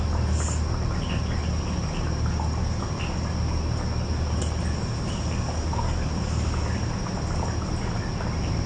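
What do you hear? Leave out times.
Cat lapping water from an electric pet drinking fountain: faint small wet licks and trickling water over a low steady hum.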